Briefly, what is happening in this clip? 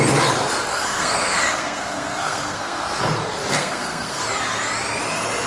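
Electric RC off-road cars running laps, their motors whining up and down in pitch as they accelerate and slow.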